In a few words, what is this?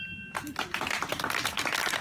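applause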